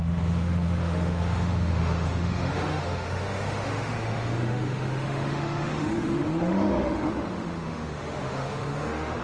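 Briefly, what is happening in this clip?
Several supercar engines idling together in a steady low drone.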